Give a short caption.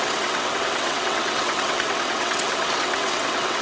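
Steady machine whir and hum with faint, evenly spaced ticking, unchanging throughout and unrelated to the silent footage; likely a film projector or transfer equipment running.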